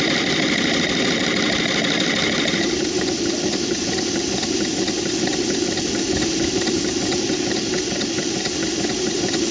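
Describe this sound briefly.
Stuart 5A single-cylinder vertical model steam engine running on steam, with a rapid, regular train of exhaust beats over a steady hiss.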